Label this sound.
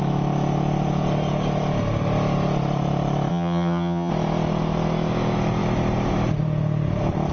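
motorcycle engine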